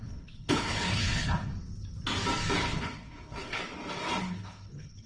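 Tool work on a Rover Mini's engine during removal: two sudden noisy bursts about a second and a half long, the first about half a second in and the second about two seconds in, then softer metallic knocks and scrapes.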